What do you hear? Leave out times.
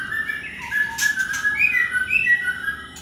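White-rumped shamas chirping.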